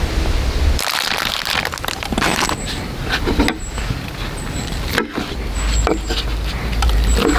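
A low outdoor rumble, then about a second and a half in a stretch of crinkling and rustling. After that, a kitchen knife cuts chikuwa fish cake into rings on a wooden cutting board: five sharp, separate knocks of the blade meeting the board.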